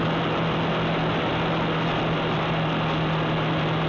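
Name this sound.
motorboat engine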